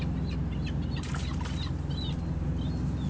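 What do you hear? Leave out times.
Boat engine and hydraulic net hauler running steadily while a monofilament gill net is drawn in over the hauler, with the net, floats and line clicking and rattling. Brief high squeaks come through now and then.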